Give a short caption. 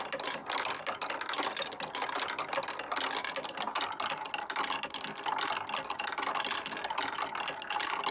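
Wooden marble machine switched on and running: a spiral wooden lift carries marbles up while they roll and clack along wooden tracks and circle in a wooden bowl, a dense, steady clatter of small clicks.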